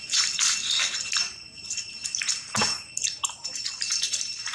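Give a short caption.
Short, irregular crackles and rustles of dry leaves as monkeys pick through the leaf litter.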